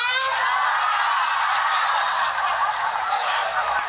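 A young girl's voice sliding upward into one long, strained high note.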